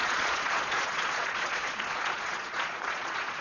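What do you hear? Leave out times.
Audience applauding: many hands clapping in a dense, steady patter that gradually eases off.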